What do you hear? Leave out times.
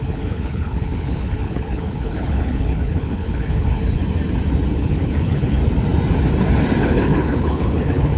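Freight train passing close by.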